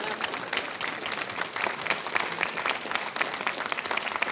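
Studio audience applauding: dense, many-handed clapping that slowly eases off.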